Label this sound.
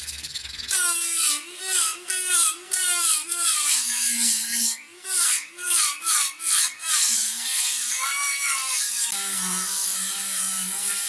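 rotary tool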